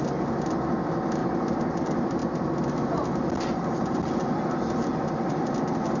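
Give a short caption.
Metro-Scania single-decker bus engine running steadily, a loud drone heard from inside the passenger saloon while the bus is under way.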